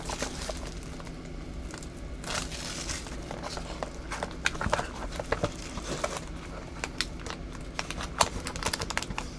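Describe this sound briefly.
Plastic shrink-wrap and foil wrapping on a box of trading cards crinkling and tearing as it is unwrapped and handled, in scattered rustles and crackles.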